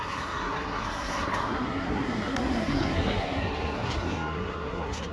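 Scania L94UB single-decker bus standing with its diesel engine idling: a steady low rumble that swells a little in the middle, with a single sharp click partway through.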